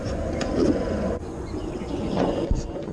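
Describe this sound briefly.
Boat launch handling sounds: sharp metal clicks and knocks from unhooking a jon boat from its trailer winch, over the low running of a vehicle at the ramp.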